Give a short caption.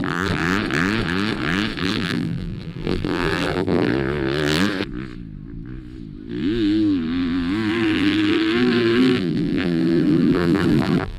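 Motocross bike engine revving hard and dropping back again and again as it is ridden around the track, the pitch rising and falling with each throttle burst. The sound jumps abruptly several times between passes.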